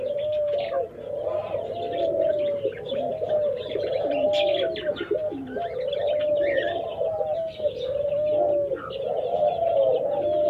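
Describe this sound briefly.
Domestic pigeons cooing over and over, many coos overlapping in a steady run.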